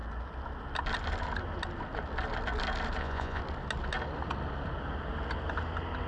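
A bicycle being ridden, heard from a camera mounted low on the front fork: a steady rumble of wind and tyres on the path, with a few sharp clicks and rattles from the bike and mount, in pairs about half a second in and about three and a half seconds in.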